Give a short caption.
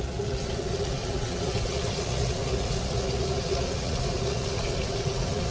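Chicken skin deep-frying in hot oil: a steady sizzle over a constant hum.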